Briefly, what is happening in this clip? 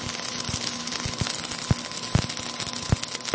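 MIG (gas metal arc) welding arc on steel plate, crackling and frying steadily with frequent irregular sharp pops as the wire feeds in to fill a 10 mm gap.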